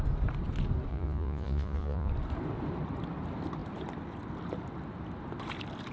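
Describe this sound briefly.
Wind buffeting the microphone and water lapping and sloshing against a small boat's hull, with scattered small clicks.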